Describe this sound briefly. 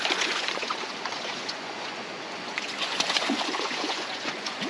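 Hooked trout thrashing at the water's surface, making repeated irregular splashes over the steady rush of creek water.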